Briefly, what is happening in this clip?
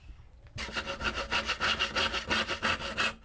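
Wooden frame saw cutting dovetails into a wide wooden board, in fast, steady back-and-forth strokes.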